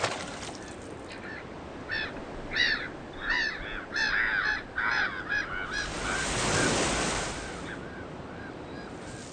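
Gulls calling in a quick series of squawks, with a wave washing in and out about five and a half to seven and a half seconds in while fainter calls carry on.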